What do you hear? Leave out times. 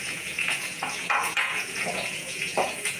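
Chopped onion and green chilli sizzling in hot oil in a kadhai as they are tipped in, with a metal spatula scraping and clicking against the pan while it is stirred.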